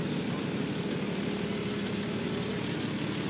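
Steady low engine drone with a faint held tone running through it.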